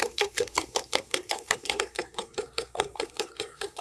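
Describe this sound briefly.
Wire whisk beating raw eggs in a stainless steel bowl.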